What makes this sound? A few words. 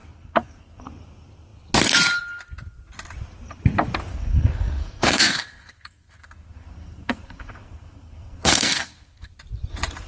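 rifle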